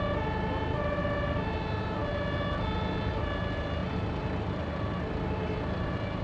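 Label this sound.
siren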